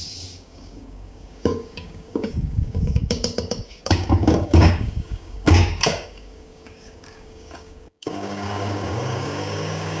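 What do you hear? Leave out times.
Hard knocks and clatter of a glass blender jug being handled and set in place, the loudest sounds here.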